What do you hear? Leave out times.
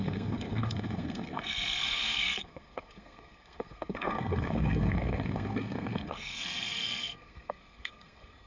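Scuba diver breathing through an open-circuit regulator underwater.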